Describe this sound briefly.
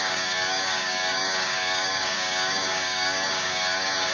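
Geared electric motor of an aftermarket seat-lift frame under a car's front seat, running steadily with a whine of several level tones as it raises the seat.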